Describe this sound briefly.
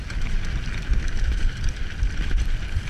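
Mountain bike riding fast down a dirt forest trail, heard from the rider's camera: a continuous rushing noise with frequent sharp knocks and rattles as the bike goes over bumps.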